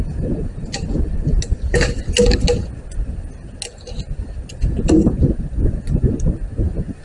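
Someone moving about and handling wood among branches on the forest floor: irregular knocks, cracks and twig snaps, with a cluster of sharp knocks between one and a half and two and a half seconds in and another about five seconds in.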